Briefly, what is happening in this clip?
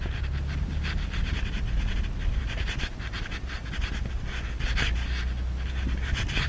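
Peugeot car driving, heard inside the cabin.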